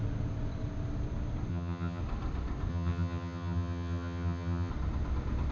Beside the road, Heavy motorcycle lover, Traffic sound
Binaural recordings, Sony PCM D100+ Soundman OKM II
Dahu Township, 中原路6-6號, 24 September 2017